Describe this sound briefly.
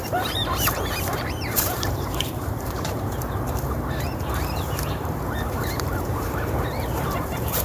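Young guinea pigs crunching feed pellets and shuffling in hay: many small clicks and scratches.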